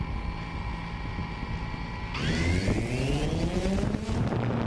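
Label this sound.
drone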